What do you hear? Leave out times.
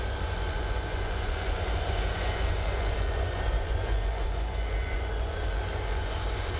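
Freight train of diesel locomotives and hopper cars running.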